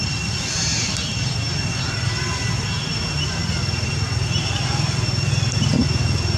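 Outdoor ambience: a steady low rumble with two steady high-pitched whining tones over it and a few faint short chirps.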